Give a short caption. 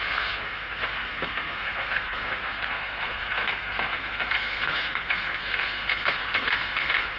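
A metal whisk stirring thick soap paste in a slow cooker's ceramic crock, with irregular clicks and taps against the pot.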